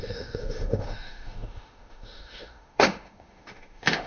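The hinged lid of a black storage box on a rolling cart being lifted open, with rubbing and handling noise, then one sharp knock about three seconds in.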